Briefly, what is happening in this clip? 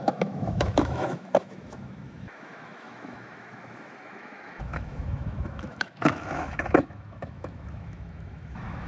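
Skateboard wheels rolling on concrete, with three bursts of sharp clacks and scrapes as the board pops and hits a painted concrete curb.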